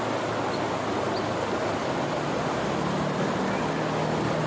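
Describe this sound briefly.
Steady rushing of a mountain stream.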